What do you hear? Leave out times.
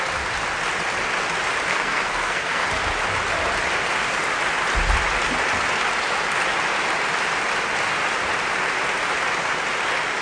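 Audience applauding, starting suddenly out of silence and going on steadily, with a few low thumps.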